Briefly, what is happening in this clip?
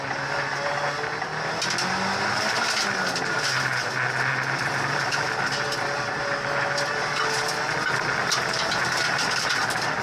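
Hyundai Accent rally car's engine heard from inside the cabin, revving up and down as the car is driven hard, with gravel and stones clattering against the underbody and loose parts of the cabin rattling.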